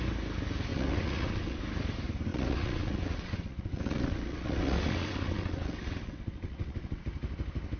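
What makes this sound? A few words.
ATV engine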